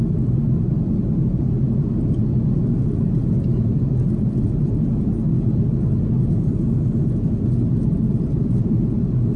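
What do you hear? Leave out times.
Steady, even cabin noise of an Airbus A330neo airliner in flight, heard from a window seat: a low engine and airflow roar that does not change.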